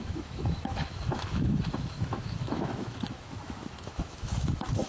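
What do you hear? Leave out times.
Quarter Horse's hooves thudding irregularly on dry ground as it moves about, with sharper knocks as it nudges and pushes a large plastic ball.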